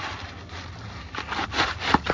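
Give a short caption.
A person sliding down a loose dirt slope: soil and small stones scraping and crunching under the body, with a few knocks.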